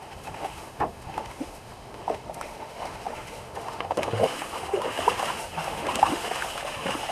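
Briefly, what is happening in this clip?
Water splashing and sloshing around a war canoe out on the water, in an irregular run of splashes, with a couple of sharp knocks.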